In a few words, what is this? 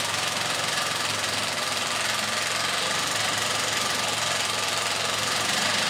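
impact wrench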